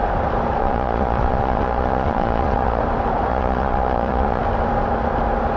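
Honda Africa Twin motorcycle engine running steadily with a constant hum and no change in revs.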